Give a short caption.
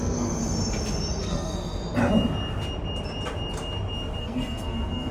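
London Underground station passenger lift travelling in its shaft.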